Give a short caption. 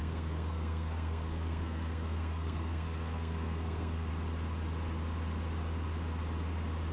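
Cessna 152's four-cylinder Lycoming engine and propeller running at a steady, unchanging drone.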